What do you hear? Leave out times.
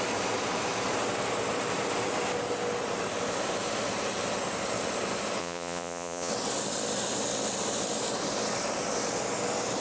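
Kearney & Trecker horizontal milling machine running, its arbor-mounted milling cutter cutting a CPVC plastic block: a steady machining noise full of hiss.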